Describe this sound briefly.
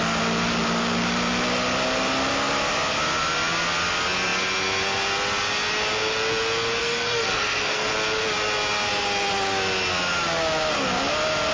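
Honda CBR600RR inline-four engine at racing revs on track, loud throughout with a rushing wind noise.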